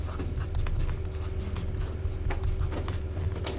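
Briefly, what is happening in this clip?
Pen stylus tapping and scratching on a tablet screen while handwriting, in short irregular clicks, over a steady low hum.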